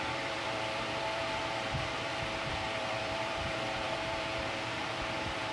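Steady fan-like whir and hiss with a faint hum running under it. One light knock about one and a half seconds in.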